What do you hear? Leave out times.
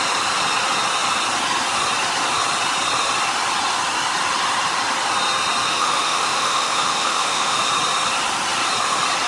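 Handheld hair dryer blowing steadily, a rushing stream of air with a faint high whine, drying freshly brushed-on glass enamel.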